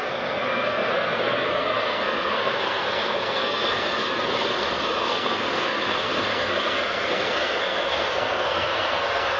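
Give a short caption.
Airbus A400M Atlas landing, its four Europrop TP400-D6 turboprop engines and eight-bladed propellers running loud and steady as it comes in low and rolls along the runway.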